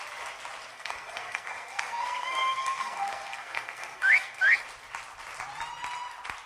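Audience applauding at the end of a talk, with a few held whoops and two sharp rising whistles about four seconds in, which are the loudest sounds. The applause fades near the end.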